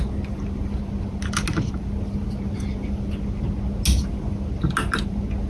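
Scattered faint clicks and taps of small metal and plastic parts being handled: crocodile-clip test leads being fastened to a handheld component tester's battery terminals.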